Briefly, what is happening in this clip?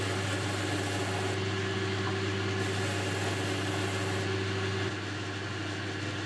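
Boxford metal lathe running steadily with a low motor hum while a tool turns down a small rod held in the chuck.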